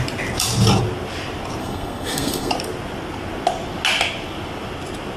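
Handling noise from the plastic housing of a coffee grinder being turned over in the hands: a few sharp clicks and knocks of plastic and metal, with the loudest about four seconds in.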